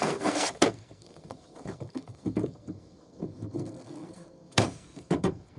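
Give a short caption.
Irregular knocks, taps and scrapes of work on a wooden roof deck: footsteps and panels being handled on the sheathing.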